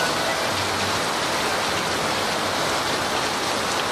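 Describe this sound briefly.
Torrential downpour: heavy rain falling in a steady, unbroken hiss.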